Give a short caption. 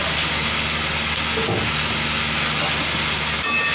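Chalta (elephant apple) pieces sizzling in hot oil in a metal pan, a steady frying hiss.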